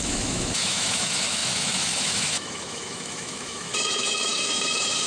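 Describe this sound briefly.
Burgers, hot dogs and bacon sizzling in a cast-iron skillet heated by a parabolic solar cooker. The sizzling comes in several short clips, its level dropping and jumping abruptly between them.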